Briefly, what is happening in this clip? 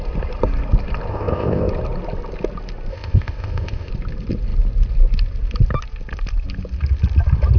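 Underwater sound on a submerged camera: water gurgling and bubbling.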